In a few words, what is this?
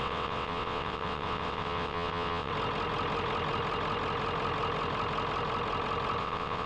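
diesel engine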